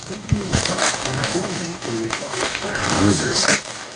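Handling noise: scattered clicks and light crinkling, with a sharper click near the end, under faint, quiet voices.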